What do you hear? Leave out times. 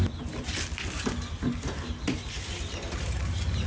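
Chickens clucking and calling.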